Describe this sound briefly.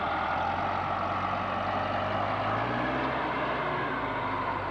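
Heavy vehicle engines running steadily as a lumber loader works beside a flatbed truck.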